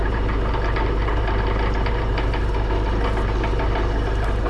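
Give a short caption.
Benchtop drill press running steadily, its motor hum even throughout, while a number one center drill spots a center-punched mark in a sheet-metal plate, with a faint fine chatter from the cut.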